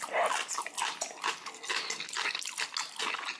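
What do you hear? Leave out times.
Close-miked eating of spicy jjamppong noodles.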